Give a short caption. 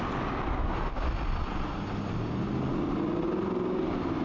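Car engines accelerating past in street traffic.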